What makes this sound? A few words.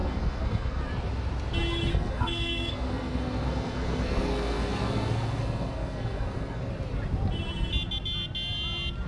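siren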